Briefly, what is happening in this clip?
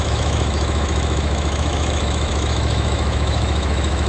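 Bobcat ZS4000 stand-on mower with a 61-inch deck mowing grass, its engine running steadily at an even speed.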